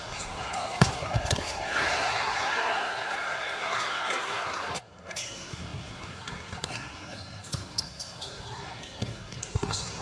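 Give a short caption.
Volleyball being played in a gym: sharp knocks of the ball being hit and landing, with players shouting several times over background chatter.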